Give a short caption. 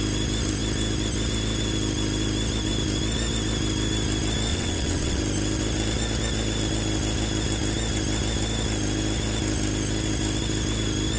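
2003 Suzuki Hayabusa's 1300 cc inline-four idling steadily while it warms up to temperature.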